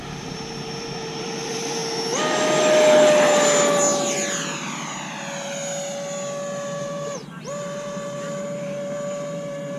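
Whine of the 80 mm electric ducted fan in an FMS BAE Hawk RC jet. It runs steady at low throttle, then steps up in pitch and loudness about one and a half seconds in as it goes to full throttle for takeoff, and is loudest just after. It then holds a steady whine in flight, with a brief dip in pitch about seven seconds in as the throttle is eased and reopened.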